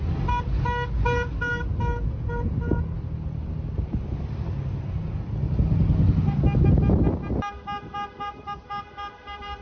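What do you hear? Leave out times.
Car horns beeping in a celebratory motorcade.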